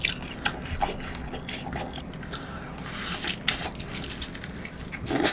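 Close-up mouth sounds of gnawing meat off a braised rib bone and chewing it: irregular wet smacks, clicks and tearing, with two louder bites about halfway and near the end.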